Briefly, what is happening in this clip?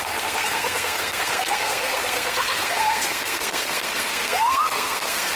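Wildlife ambience.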